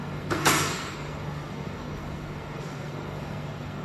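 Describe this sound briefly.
A single sharp clink.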